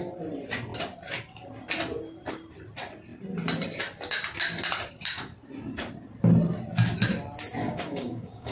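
A glass bowl clinking and ringing several times against a plate as dal is poured from it onto rice, loudest about three and a half to five seconds in. Soft clicks and taps from hand-eating are scattered around it.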